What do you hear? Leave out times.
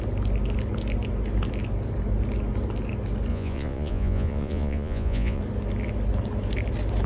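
A Pomeranian licking and mouthing a person's hand: faint, irregular small wet clicks and smacks.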